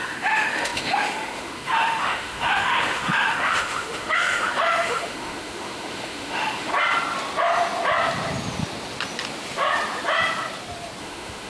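A dog giving repeated short, high-pitched whining yelps in clusters of several calls, with pauses of a second or two between clusters.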